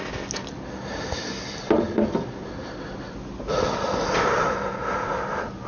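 A heavy glass beer mug set down on a table with two sharp knocks a quarter-second apart, then a hissing noise lasting about two seconds.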